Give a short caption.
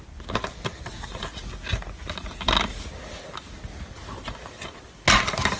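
Plastic DVD case being handled and opened: soft rubbing and scraping.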